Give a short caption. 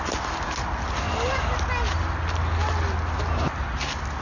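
Footsteps on a leaf-littered woodland floor, with scattered sharp crackles of twigs and dry leaves underfoot, faint over a low steady rumble.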